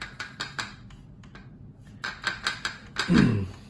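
A paintbrush clicking and tapping against the metal well of a paint palette while a wash is mixed, in quick clusters of light clicks. A short vocal sound that falls in pitch, about three seconds in, is the loudest moment.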